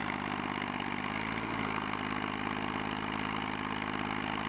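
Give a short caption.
Tractor engine running steadily as the tractor pushes through deep snow, its revs dipping and recovering a few times.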